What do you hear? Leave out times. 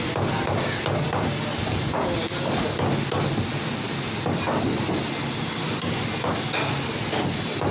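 Meat cleaver chopping mutton on a round wooden chopping block.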